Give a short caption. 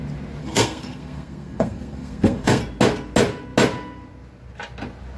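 Sharp metal knocks from a tool tapping on a Paloma gas water heater's metal valve assembly.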